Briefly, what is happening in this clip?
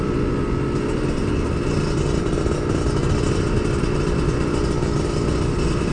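Kawasaki Ninja RR motorcycle engine running under way at cruising speed, heard from the rider's seat with wind rushing past.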